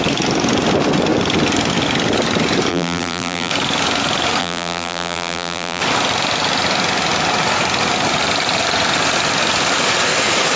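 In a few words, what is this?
boat engine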